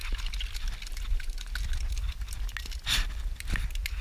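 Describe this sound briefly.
Freshly caught mackerel flapping on wet concrete, a scattering of quick taps and slaps, over wind rumbling on the microphone.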